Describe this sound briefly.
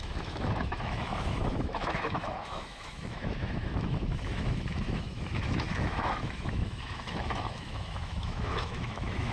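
Wind buffeting the microphone and a downhill mountain bike rattling over rough trail at speed.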